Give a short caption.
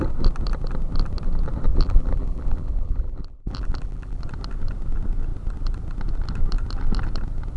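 Riding noise on a moving scooter: wind buffeting the microphone with a heavy low rumble, over a constant fast rattle of small clicks from the vibrating bike.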